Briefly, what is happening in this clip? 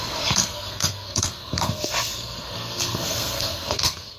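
Glitter slime being poked and pressed by fingers, giving off irregular sharp clicks and pops, about seven in all, over a soft squishing.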